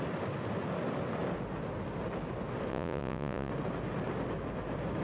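Space Shuttle main engine, a liquid hydrogen and liquid oxygen rocket engine, firing on a static test stand: a loud, steady rushing roar, the loudest noise a person can bear, with its deep rumble growing stronger about one and a half seconds in.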